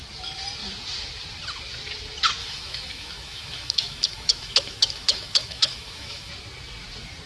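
An animal calling over a steady forest hiss: one sharp squeak sweeping downward a third of the way in, then a run of eight sharp chirps, about four a second.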